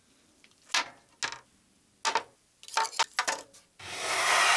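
A series of sharp knocks and clinks of hard objects on a hard workbench surface, some in quick succession, followed near the end by a steady hiss lasting about a second and a half.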